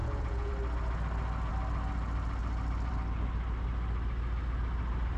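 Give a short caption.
Diesel engine of a Peterbilt 389X rotator tow truck running steadily at close range.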